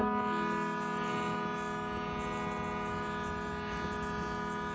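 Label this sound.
ship horn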